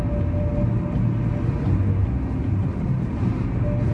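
Car driving along a road, heard from inside the cabin: a steady low rumble of engine and tyres on the road surface.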